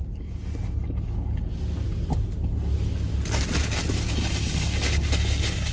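Paper napkin rustling and crinkling as it is handled, starting about three and a half seconds in, over a low steady rumble inside a vehicle cab.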